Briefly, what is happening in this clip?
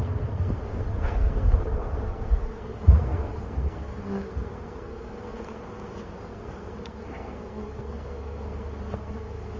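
Honeybees buzzing steadily around an opened Langstroth hive, a low even drone, with a few faint knocks.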